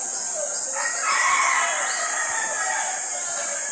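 A single drawn-out animal call, about two seconds long, starting about a second in and loudest at its start, over a steady high-pitched hiss.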